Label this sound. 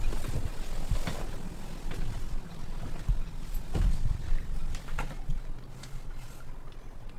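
wind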